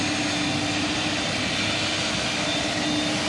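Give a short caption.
Viper Fang 18C corded walk-behind floor scrubber running steadily as it scrubs and squeegees wet concrete: a steady hum with a faint high whine.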